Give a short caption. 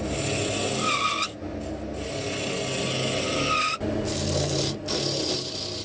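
A gouge cutting a spinning wooden blank on a wood lathe: a continuous rasping, scraping cut as shavings peel off, broken by many brief gaps.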